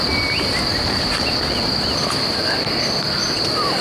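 Crickets chirring in a steady high trill, with a faint click about three seconds in.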